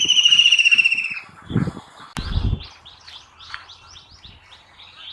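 White-throated kingfisher giving a loud, rapid trilled call that lasts a little over a second and falls slightly in pitch. Fainter short high chirps follow, several a second.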